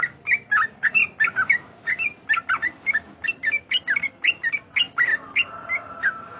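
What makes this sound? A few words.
yellow-vented bulbul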